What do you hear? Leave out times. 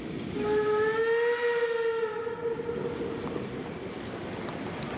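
Steam train of the two-foot-gauge Wiscasset, Waterville & Farmington Railway, locomotive No. 9, rolling past: a steady rumble and clatter of the cars.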